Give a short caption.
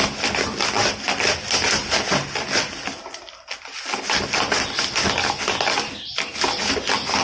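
Wilted roselle (ambadi) leaves rubbed and crushed by hand against the inside of a woven wicker basket.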